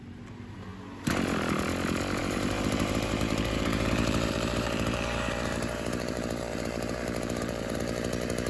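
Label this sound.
brush cutter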